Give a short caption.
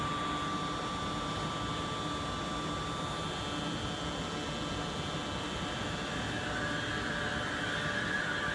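Kelana Jaya Line LRT train standing at the platform with a steady electrical whine and hum.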